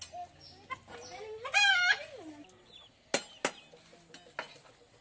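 A white chicken held pinned to the ground gives one loud, wavering squawk about two seconds in. A few sharp knocks follow in the second half.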